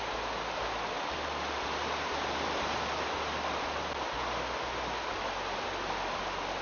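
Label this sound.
wind and water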